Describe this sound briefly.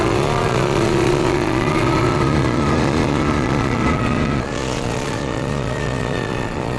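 Yamaha ATV engine running under load on a rough muddy track, heard from the rider's seat, its pitch rising and falling as the throttle changes.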